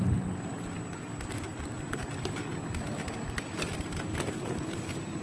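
Log truck's diesel engine running with a steady low drone, with scattered sharp clicks and crackles throughout.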